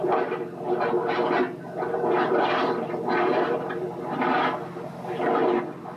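A machine running steadily near a sewer manhole: a low pitched drone with a noisier layer that swells and fades irregularly.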